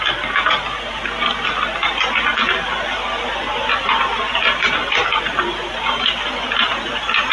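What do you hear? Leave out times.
Typing on a computer keyboard.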